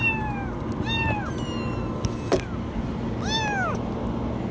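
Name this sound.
kitten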